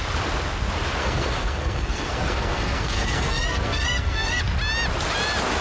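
Steady rush of surf and wind with a low rumble, and a gull calling about six times in quick succession around the middle, each call rising and then falling in pitch.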